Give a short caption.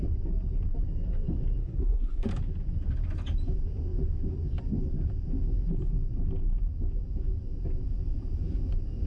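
Steady low rumble of an Amtrak Superliner passenger car rolling slowly over the rails, heard from inside the car.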